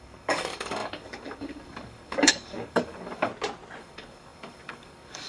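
Hands handling a laptop and its parts on a desk: an irregular string of small clicks, knocks and clatter for a few seconds, then a brief rustle near the end.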